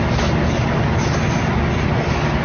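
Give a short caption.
Aerosol spray-paint can hissing in several short bursts.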